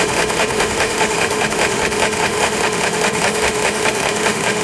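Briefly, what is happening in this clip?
Industrial sewing machine running at speed in a zigzag stitch, a fast even needle ticking over its motor hum.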